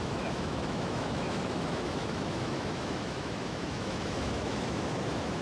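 Steady wash of ocean surf, with wind.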